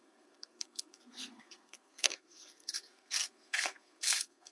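A hobby knife trimming excess cork roadbed along the edge of a small plywood piece: about a dozen short, crisp scraping cuts, with one sharper click about two seconds in.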